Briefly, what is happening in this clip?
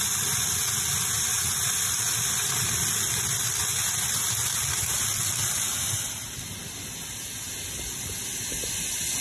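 Steam hissing out of a Crown Bermuda residential steam boiler into its open burner compartment, a leak that shows the no-heat fault is more than a bad thermocouple.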